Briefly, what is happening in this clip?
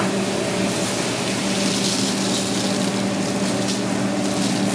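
Steady hum of kitchen machinery, such as a ventilation hood or refrigeration, with several held tones. Over it come scattered light clicks and short rustling and rubbing sounds from gloved hands handling and seasoning raw rib roasts.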